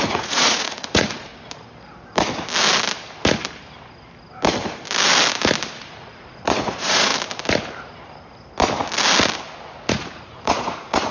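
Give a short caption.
Chain-fused consumer firework cakes firing in sequence.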